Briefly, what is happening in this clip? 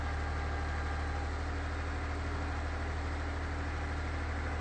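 Torpedo 45 tractor's diesel engine running steadily under load, a low, even drone as it pulls a two-furrow plough through dry ground in fourth low gear.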